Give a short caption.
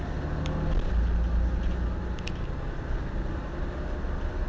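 Mercedes-Benz O 405 N city bus running, its engine note rising and falling as it pulls away and changes speed.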